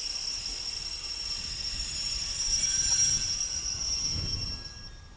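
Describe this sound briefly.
Wheel squeal from a diesel multiple unit moving slowly through the station: several high-pitched, steady squealing tones over a low rumble.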